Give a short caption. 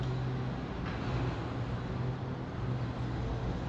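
Heavy demolition machinery's diesel engine running steadily under a constant low hum, with a few faint knocks.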